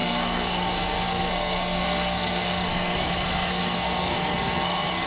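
CNC vertical mill face-milling an aluminium plate with a face mill under flood coolant: a steady machining whine with several fixed tones that hold an even pitch throughout, starting abruptly.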